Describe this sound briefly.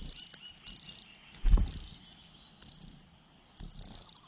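Nestlings begging with high, thin cheeps in quick irregular series, close to the microphone.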